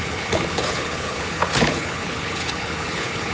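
Handling knocks of a plastic laptop case as it is tipped over and set down on a work mat: a light knock about half a second in and a firmer one about one and a half seconds in, over quiet room tone.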